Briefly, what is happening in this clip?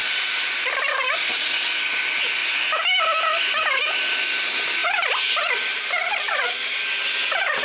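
Corded electric air pump running steadily, blowing air into a PVC inflatable sofa bed.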